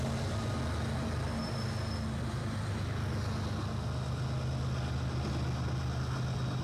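Several BNSF GE Evolution-series diesel-electric locomotives passing at close range, their engines running with a steady low drone over the noise of wheels on rail.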